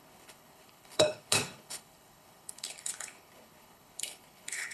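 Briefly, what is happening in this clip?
Eggs being tapped and cracked against the rim of a ceramic mixing bowl: a scatter of sharp clicks and knocks, some coming in quick pairs and threes.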